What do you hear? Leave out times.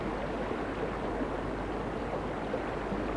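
Steady rushing of river water flowing fast over a shallow riffle.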